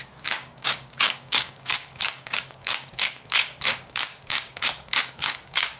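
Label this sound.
pepper mill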